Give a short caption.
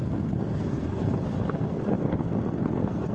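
Steady wind buffeting the phone microphone, mixed with the running and road noise of a vehicle moving along a paved road.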